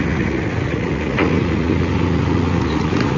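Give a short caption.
Mobile crane's engine running steadily at a low, even hum, with a few short sharp knocks.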